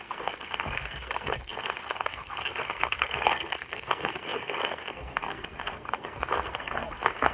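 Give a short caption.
Crinkling of a clear plastic snack-cake wrapper being handled and pulled open: a steady run of irregular small crackles.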